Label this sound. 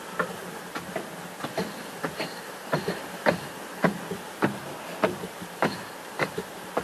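footsteps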